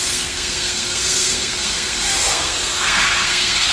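Water splashing and spraying on a wet concrete wash area as horses are bathed, over a steady hiss and a faint steady hum. A louder rush of water about three seconds in.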